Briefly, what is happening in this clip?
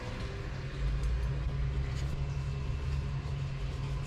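Electric fuel pump running with the ignition on, a steady low hum, pumping old, stale fuel out of the tank.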